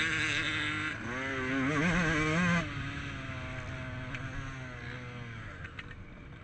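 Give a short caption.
Dirt bike engine heard from the rider's helmet, revving hard and pitching up and down again and again as the rider accelerates, shifts and rolls off the throttle around a motocross track.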